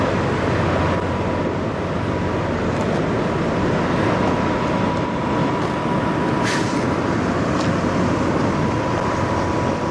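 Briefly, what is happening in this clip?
Steady drone of idling diesel semi-trucks.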